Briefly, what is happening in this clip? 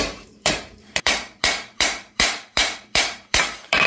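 Blacksmith's hand hammer striking hot steel on an anvil while forging.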